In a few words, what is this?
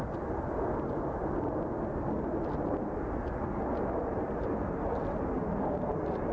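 aircraft engine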